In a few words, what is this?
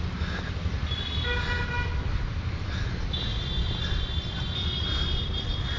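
vehicle horn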